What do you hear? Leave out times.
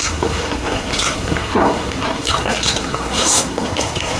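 Close-miked chewing of fried gourami with rice and sambal, eaten by hand.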